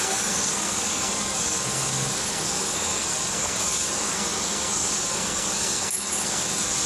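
Steady hiss and hum of a 1984 Okuma CNC lathe standing with its spindle stopped while a part is loaded into the chuck, with a short drop in level about six seconds in.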